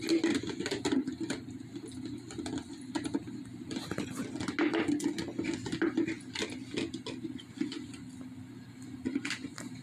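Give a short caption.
German Shepherd licking and gnawing at an empty plastic peanut butter jar held under its paws: irregular clicks, knocks and crinkles of the plastic in uneven flurries.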